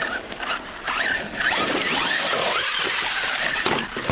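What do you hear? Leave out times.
Arrma Kraton 6S BLX brushless electric RC truggy driving hard: a high squealing whine from its motor and drivetrain that wavers up and down with the throttle.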